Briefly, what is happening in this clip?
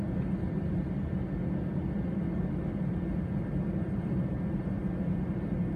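Steady cabin hum inside an Airbus A320 taxiing with its jet engines at idle, with a faint steady whine over it.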